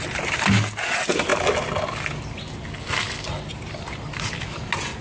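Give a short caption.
A thin wharncliffe knife made from a machine hacksaw blade slashing through a water-filled plastic bottle in one swing.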